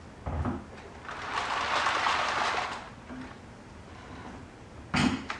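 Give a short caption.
LEGO 9V train motor running the wagons along plastic track in stretches, with a series of sharp knocks and clunks in between as the plastic peanut butter jars on the wagons are handled.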